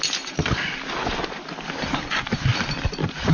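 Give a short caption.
A climber's steps on granite blocks and snow: boots scraping and knocking on rock in an irregular run.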